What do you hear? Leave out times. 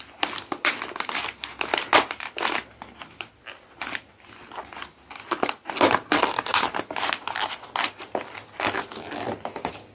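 Crinkling, crackling and tearing of foil lids and paper wrapping as a takeaway meal tray is unwrapped and its compartment lids are peeled off by hand.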